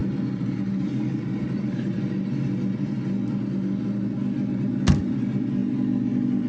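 Loud car exhaust running with a steady deep rumble, with one sharp click about five seconds in; the rumble fades out near the end.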